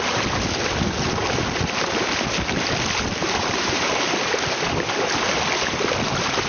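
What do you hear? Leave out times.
Water rushing and splashing along a moving canoe and off its pontoon stabilizer float, with heavy wind noise on the microphone.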